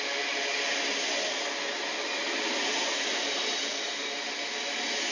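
TfL Rail Class 315 electric multiple unit moving past close along the platform: a steady rush of wheel and traction noise with a faint hum.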